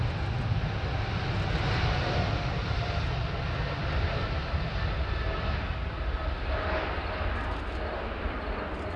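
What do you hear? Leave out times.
Boeing 777F's twin GE90 turbofans at takeoff thrust during the takeoff roll and climb-out: a steady engine rumble with a high fan whine that slowly falls in pitch.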